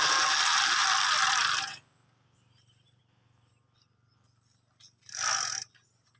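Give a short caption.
Motorized bicycle running.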